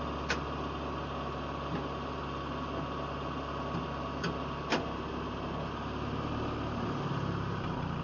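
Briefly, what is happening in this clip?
Engine of a railroad fire patrol car idling steadily while it stands on the track.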